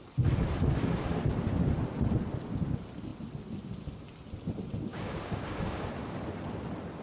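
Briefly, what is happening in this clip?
Thunder rolling over steady rain.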